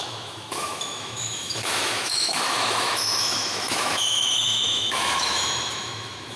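Badminton rackets striking a shuttlecock in a fast doubles rally: a string of sharp hits about one a second, echoing in a large hall.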